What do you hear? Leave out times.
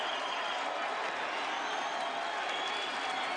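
Ballpark crowd noise: a steady din of many voices with cheering and applause for a home run.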